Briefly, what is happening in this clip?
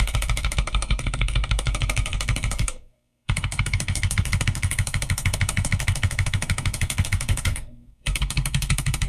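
A stock Machenike K500F mechanical keyboard with Ice tactile switches and polycarbonate OEM-profile keycaps being typed on fast.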